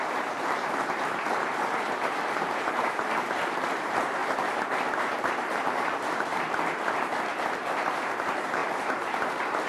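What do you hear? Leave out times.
A room full of people applauding: a long, steady round of dense hand-clapping that keeps going without a break.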